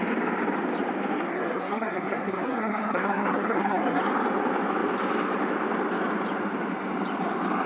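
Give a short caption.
Steam locomotive working hard under load. Its exhaust blends at a distance into a steady heavy roar that grows louder as the train comes on.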